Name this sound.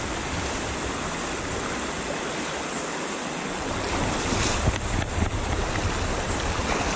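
stream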